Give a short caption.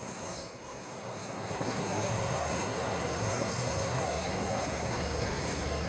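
Passenger train running past close by.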